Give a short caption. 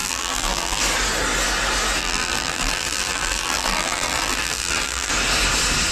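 Gas torch burning with a steady, continuous hiss as its flame is worked over a scrap radiator to melt it out.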